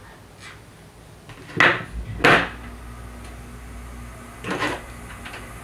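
Two sharp hard clacks about two seconds in, half a second apart, then a softer cluster of clicks near the five-second mark: handling noise from a hair flat iron being put down and picked up again.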